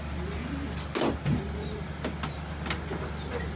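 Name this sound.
knock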